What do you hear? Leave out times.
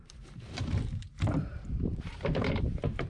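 Wind buffeting the microphone in a low rumble.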